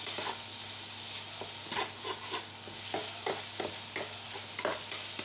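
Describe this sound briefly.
Mustard greens and egg sizzling in a non-stick wok while a spatula stirs and scrapes the pan, with irregular clacks of the spatula against the metal over a steady frying hiss.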